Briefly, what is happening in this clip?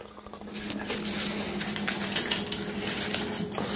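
Cats eating dry kibble from bowls on a tiled floor: many small scattered crunches and clicks of food against the dishes, over a faint steady hum.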